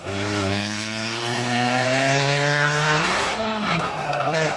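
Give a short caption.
Fiat Palio rally car engine running hard, its revs rising and falling again and again as it drives a tight stage.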